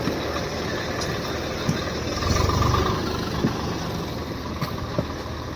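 Tractor diesel engine running steadily, briefly louder about two and a half seconds in, with a few short knocks scattered through.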